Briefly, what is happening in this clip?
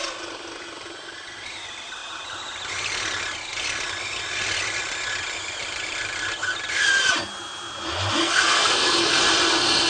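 Cordless drill turning a 1/2 to 3/4 inch fast car reamer through a pre-drilled, lubricated hole in a metal plate: a steady motor whine under a grinding cutting noise as the reamer enlarges the hole.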